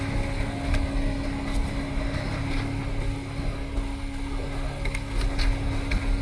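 A steady engine drone over a low rumble, holding one pitch throughout, with a few light knocks in the second half.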